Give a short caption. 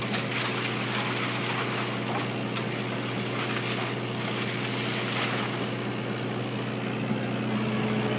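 Oyster work boat's engine running with a steady drone while a string of cultured oysters is hoisted out of the water.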